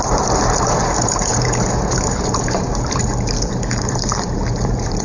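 Tapioca starch and water mixture poured into a pan of boiling mango-sugar syrup and stirred in, the syrup bubbling and crackling. The crackling dies down about four seconds in.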